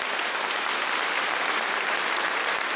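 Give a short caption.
A church congregation applauding: dense, steady clapping from a large crowd of hands that slowly eases off.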